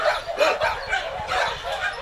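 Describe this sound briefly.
Many kennelled shelter dogs barking and yipping over one another.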